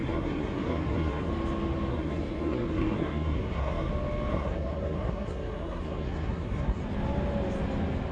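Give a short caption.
Volvo B7TL double-decker bus under way, heard from the upper deck: diesel engine rumble whose note glides up and down with the road speed and gears.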